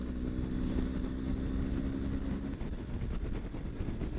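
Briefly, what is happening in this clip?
BMW R1250 GS boxer-twin engine running under way, rising in pitch several times as the bike accelerates out of bends and dropping back each time the throttle eases or the gear changes.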